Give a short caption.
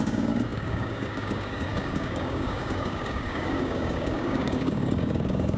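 Husqvarna enduro dirt bike engine on-board, revving up and shutting off again and again as the bike is ridden along a rough, twisting trail.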